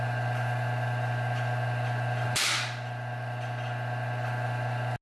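Steady electrical hum and buzz from the high-voltage supply driving a plasma discharge tube, with a single sharp crack of a high-voltage discharge about two seconds in, after which the hum is slightly lower. The sound cuts off abruptly shortly before the end.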